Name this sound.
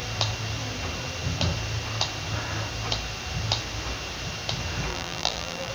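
computer mouse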